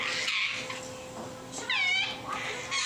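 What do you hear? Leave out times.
A baby and a young girl laughing at play, in short bursts.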